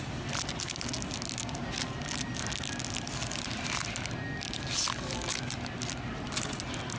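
Cellophane candy wrapping crinkling in irregular crackles as it is handled, starting about half a second in, over a steady low hum.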